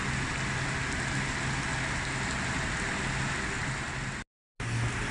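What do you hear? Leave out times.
Heavy rain pouring onto a waterlogged lawn and puddle, a steady hiss with a low hum underneath.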